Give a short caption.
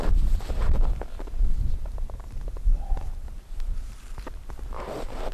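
Footsteps crunching through snow, with wind rumbling on the microphone.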